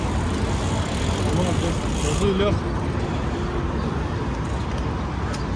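Busy city street ambience: a steady traffic rumble, with brief snatches of passers-by talking about one and a half to two and a half seconds in.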